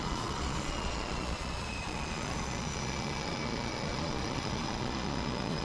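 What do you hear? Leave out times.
F/A-18 Hornet jet engines running loudly on a carrier deck as a jet taxis past.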